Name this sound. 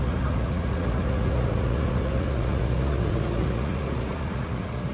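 truck engine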